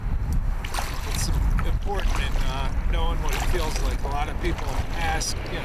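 Double-bladed kayak paddle strokes dipping and splashing in the water, over a steady low rumble of wind on the microphone.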